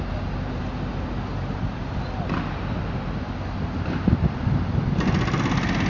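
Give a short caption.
Steady low rumble of distant city traffic.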